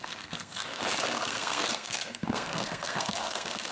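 Wax-paper NBA Hoops trading card packs crinkling and rustling as a stack is pulled out of the cardboard box and handled, louder from about a second in.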